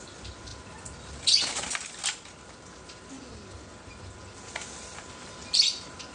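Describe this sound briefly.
A white-breasted waterhen flapping its wings in a round bamboo bird cage in several short, sudden bursts as a hand reaches in to catch it, the cage bars rattling.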